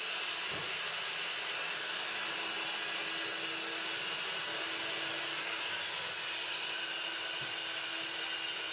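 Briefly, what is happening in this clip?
An electric power tool's motor runs with a steady whine.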